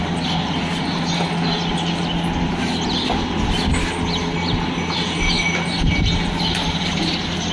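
Small birds chirping over and over, high and short, over a steady low hum, with a couple of low thumps about six seconds in.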